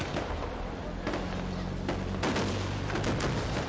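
Aerial firework shells bursting in a display: a string of sharp bangs, roughly one or two a second, over a continuous low rumble.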